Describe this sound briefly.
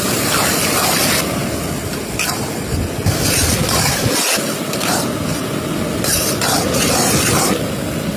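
Liquid sizzling and bubbling in a large metal kadhai over the heat.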